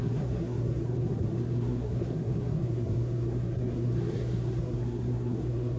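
A steady low hum, with a faint click right at the start.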